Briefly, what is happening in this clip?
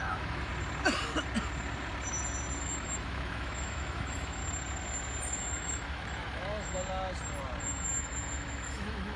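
Fire trucks' engines running in a steady low rumble as the trucks drive slowly past.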